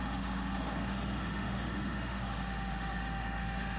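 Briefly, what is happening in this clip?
Ford F750's Caterpillar diesel engine idling steadily while it powers the aerial boom's hydraulics.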